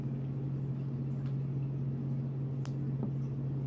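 Steady low hum of room background while a silicone fitness-tracker band is handled, with two light clicks close together about three seconds in.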